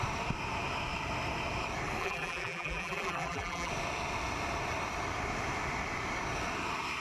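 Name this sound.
jet engine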